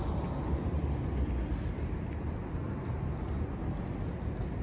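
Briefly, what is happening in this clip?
Steady low outdoor rumble, with no distinct events standing out.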